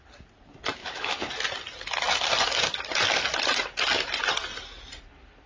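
Paper crinkling and rustling as a small striped paper packet is handled and unfolded by hand: a dense, crackly rustle that starts about half a second in, is loudest in the middle and stops about four and a half seconds in.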